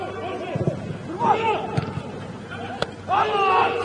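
Men's voices shouting and calling across a football pitch during a set piece, with one sharp knock about three seconds in.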